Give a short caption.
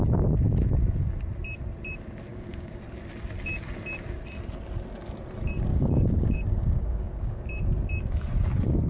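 Wind rushing over a fast-moving action camera's microphone with low road rumble, swelling into several loud gusts.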